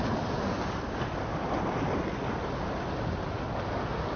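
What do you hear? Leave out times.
Sea surf washing in, with wind blowing over the microphone; the rushing noise swells and eases in slow surges.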